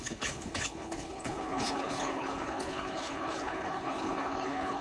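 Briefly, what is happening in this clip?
Railroad passenger coaches rolling past, their wheels clacking rapidly over the rail joints.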